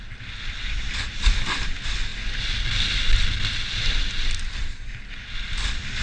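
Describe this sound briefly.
Edges scraping and hissing over snow during a fast downhill run, with wind rushing over the microphone. The noise swells and fades unevenly, with scattered short scrapes.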